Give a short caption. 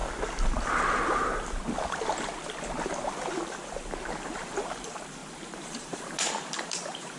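Shallow creek water sloshing and gurgling close by.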